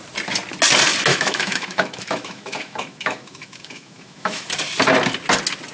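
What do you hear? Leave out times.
Vertical window-blind slats clattering and clicking against each other as they are pushed aside and swing back, in several short bursts.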